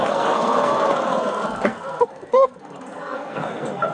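Taser discharge: a steady train of rapid electrical clicks from the probes in two men's backs, with the men crying out twice in short yelps a little past the middle, over loud talking from onlookers.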